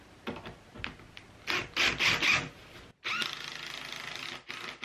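DeWalt cordless drill driving screws into plywood. It gives a few short trigger bursts, each rising in pitch, then about a second and a half of steady running as a screw is sunk.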